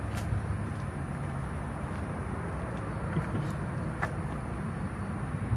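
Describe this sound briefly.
Steady low outdoor background rumble, like distant traffic, with a few faint clicks scattered through it.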